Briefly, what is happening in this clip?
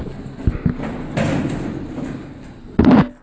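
Irregular knocks, bumps and scraping of a person clambering through a cramped space over metal mesh and timber.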